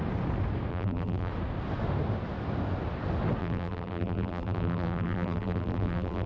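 Wind buffeting a GoPro Hero 7 Black's microphone at cycling speed: a loud, steady rush, heaviest in the low end.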